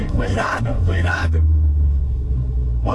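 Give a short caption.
In-cabin sound of a Mitsubishi Lancer Evolution's turbocharged four-cylinder at speed on a drag run: a steady engine note with road and wind noise.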